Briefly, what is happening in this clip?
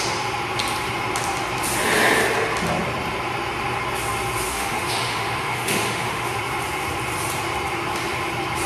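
Clear adhesive tape being peeled slowly off a tabletop, with a few short rips and taps.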